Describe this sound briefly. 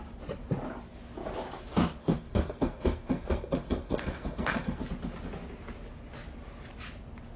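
Sheets of cardstock being handled and lined up on a paper trimmer: scattered light taps and clicks.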